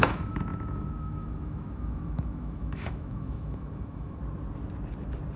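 Sharp clicks and taps from a smartphone being handled and set down on a table, the two loudest close together near the start and a few lighter ones later. Under them runs the steady hum of a running split air conditioner, with a faint high whine that drifts slightly lower.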